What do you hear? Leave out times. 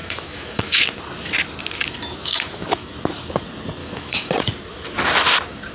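Irregular small metallic clicks and taps from steel tweezers knocking against the needles, needle bar and presser foot of a flatlock sewing machine while its needles are threaded by hand.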